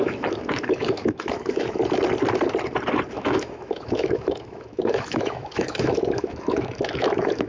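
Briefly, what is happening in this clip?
Mountain bike ridden over rough, rocky trail.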